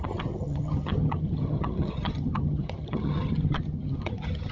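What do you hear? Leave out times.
Small outrigger boat rocking on the sea, with irregular sharp knocks and slaps against the hull and outrigger over a low rumble of water and wind.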